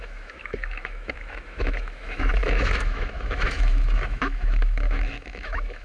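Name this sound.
surf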